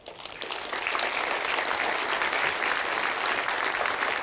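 A large audience applauding: many hands clapping together, building up over the first second and then holding steady.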